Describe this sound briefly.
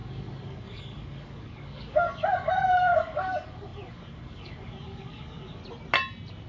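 Chickens calling.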